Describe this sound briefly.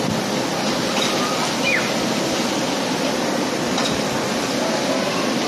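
Steady rushing ambient noise on a cruise ship's open deck, even and unbroken.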